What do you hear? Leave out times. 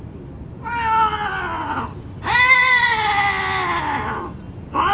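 Domestic cats caterwauling while mating: three long, drawn-out yowls, each sliding down in pitch as it ends.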